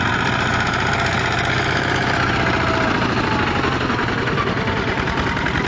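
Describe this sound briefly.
Two-wheel walking tractor's single-cylinder diesel engine chugging steadily under load as it hauls a trailer of rice sacks through soft, muddy field.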